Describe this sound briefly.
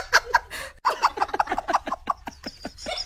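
Canned laughter on a loop.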